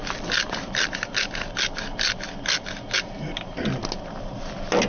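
Hand-twisted black pepper grinder cracking peppercorns over fish fillets: a rapid run of gritty clicks, about five a second, that stops after about three seconds. A single sharp click follows near the end.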